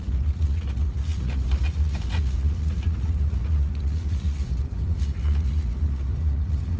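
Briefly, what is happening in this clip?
Steady low rumble of a car heard from inside the cabin.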